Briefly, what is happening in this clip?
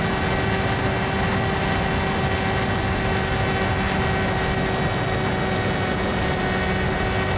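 Electric motor and propeller of an s800 FPV flying wing running at a steady throttle: a constant whine at several pitches over an even rushing noise.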